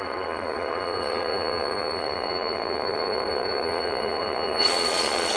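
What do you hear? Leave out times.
Diesel locomotive engine running steadily.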